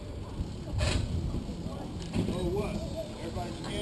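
Steady low wind-and-road rumble on a handlebar-mounted action camera as a bicycle rides along, with a short sharp knock about a second in. Snatches of passers-by's voices come through, mostly in the second half.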